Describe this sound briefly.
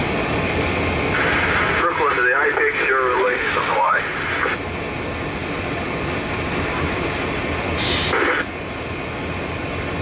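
Cab noise of X31, a Victorian Railways X class diesel-electric locomotive, running steadily.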